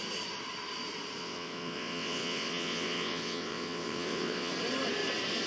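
Model gas-turbine (jet) engine running, a steady rushing noise with a faint high whine, getting a little louder about two seconds in.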